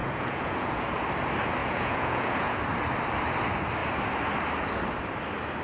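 Strong wind blowing: a steady rushing noise.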